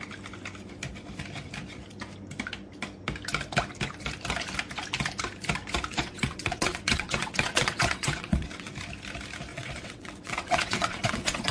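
Wire whisk beating eggs and milk in a bowl: fast, rapid clicking and tapping of the wires against the bowl with a wet slosh, lighter for the first few seconds, then quick and dense, easing off briefly near the end before picking up again.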